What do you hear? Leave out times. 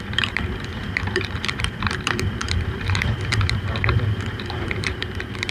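Raindrops striking close to the microphone: a dense, irregular patter of sharp ticks over a faint steady hum.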